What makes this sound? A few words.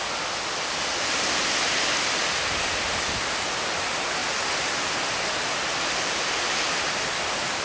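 wind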